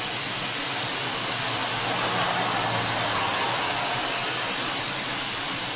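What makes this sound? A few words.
hiss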